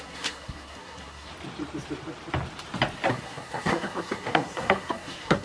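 Goats biting and crunching a red apple held out by hand: a quick irregular run of sharp crunches and knocks that starts about two seconds in, over a steady hiss of rain.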